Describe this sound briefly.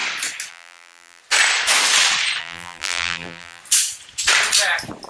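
Strong gusting wind battering the microphone in repeated rough blasts.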